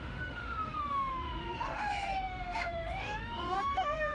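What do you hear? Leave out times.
Emergency vehicle sirens wailing, slowly rising and falling in pitch, heard from inside a moving car over a low engine and road hum.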